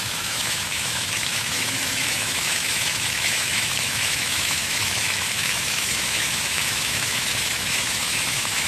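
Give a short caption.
Rows of ground-nozzle spray fountain jets shooting water up and splashing back onto wet paving.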